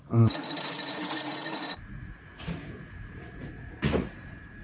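Restored motorcycle electric disc horn sounded once: a buzzy, rasping tone for about a second and a half that cuts off abruptly.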